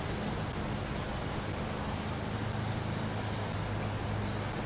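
Steady, even hiss with a faint low hum underneath, unchanging throughout, with no distinct knocks or other events.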